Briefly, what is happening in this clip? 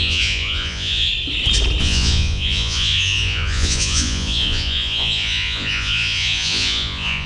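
A flock of budgerigars chattering and chirping continuously, many birds at once, over a low rumble.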